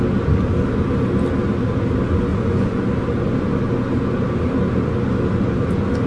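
Steady low background hum of room noise, even and unchanging, with no speech.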